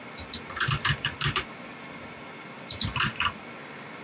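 Computer keyboard keys being tapped in three short flurries of clicks, with quiet pauses between them.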